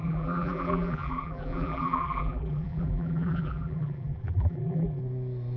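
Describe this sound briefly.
Turbocharged Scion FR-S's 2.0-litre flat-four engine heard from inside the cabin, its pitch rising and falling over and over with the throttle through an autocross course.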